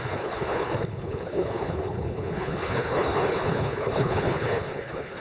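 Rushing outdoor noise of wind on the microphone and water washing at the shore, uneven and gusty, easing briefly about half a second in.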